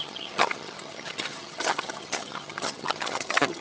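Footsteps crunching on a gravel driveway: a series of uneven steps, about two a second.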